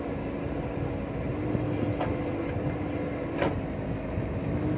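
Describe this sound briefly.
JCB backhoe loader's diesel engine running steadily while the backhoe arm digs, with a few sharp knocks along the way.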